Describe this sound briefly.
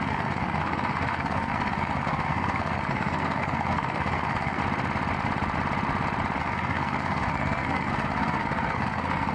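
Small vintage stationary engines running steadily with a fast, even beat.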